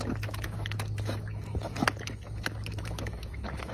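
Bluegill smacking their lips at the pond surface as they snap up food: many sharp little pops and smacks in quick, irregular succession.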